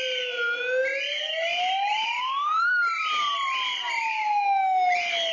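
A wailing siren gliding slowly in pitch: it falls for about a second, climbs to a high peak about two and a half seconds in, then sinks slowly again. Many protest whistles blow short, repeated shrill blasts over it throughout.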